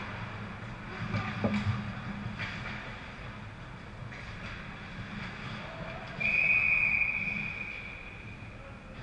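Ice hockey referee's whistle blown once, a long steady blast about six seconds in that stops play. Before it, skates on the ice and a few knocks of sticks and puck.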